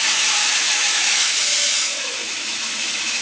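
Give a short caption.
Bandsaw resawing a glued-up pine block against the fence, the blade cutting through the wood with a steady hiss.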